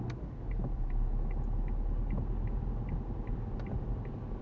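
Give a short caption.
Inside a car.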